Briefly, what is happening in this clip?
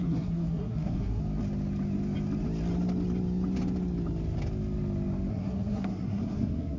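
Side-by-side UTV engine running at low speed while crawling over a rocky trail.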